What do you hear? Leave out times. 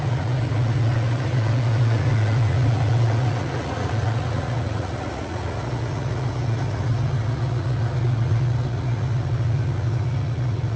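1986 Chevrolet K10's factory 5.0-litre small-block V8 idling steadily.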